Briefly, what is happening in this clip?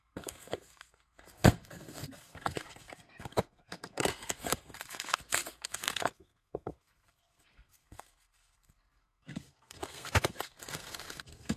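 Close-up handling of packaging: plastic wrappers crinkling and tearing, and a cardboard box being opened, in irregular bursts of rustles and sharp taps. The sounds stop dead for a few short spells of silence.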